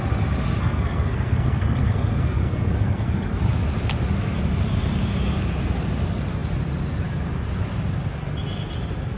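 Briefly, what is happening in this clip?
Steady low rumble of outdoor background noise.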